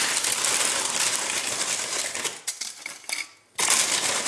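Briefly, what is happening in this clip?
A plastic Ruffles chip bag crinkling and potato chips rattling out of it onto a plate.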